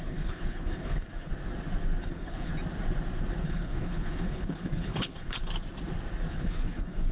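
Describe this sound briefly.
Car driving on a snow-covered road, heard from inside the cabin: a steady low rumble of engine and tyres.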